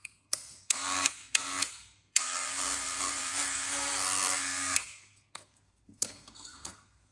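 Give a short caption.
Wahl Magic Clip Cordless hair clippers buzzing in short on-off bursts: several brief runs.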